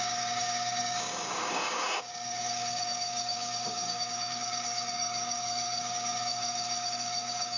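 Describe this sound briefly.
CNC milling machine spindle whining steadily, high-pitched, as its sharp cutter engraves a glass beer bottle.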